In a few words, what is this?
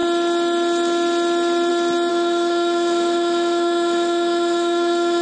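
airbrush compressor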